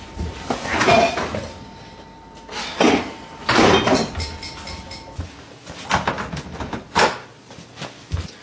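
Refrigerator doors being opened and shut: a series of thuds and rattles, the loudest about three and a half seconds in. A single sharp click comes near the end.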